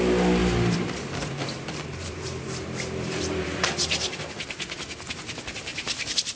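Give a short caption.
Hands rubbing and kneading a back and shoulders through a cotton shirt during a massage, a soft, steady scuffing of skin on fabric.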